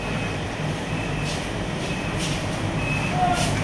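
Steady low mechanical hum, with three short high-pitched beeps spread through it and a lower short tone and a faint click near the end.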